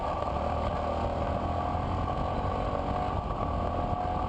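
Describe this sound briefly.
Enduro dirt bike's engine running while riding along a dirt trail, its revs rising and falling, loud and continuous.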